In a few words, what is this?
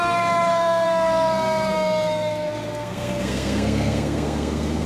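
fire truck siren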